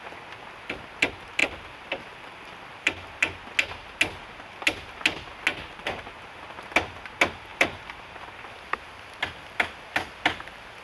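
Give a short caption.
Steady heavy rain falling, with runs of sharp knocking strikes from construction work on wood.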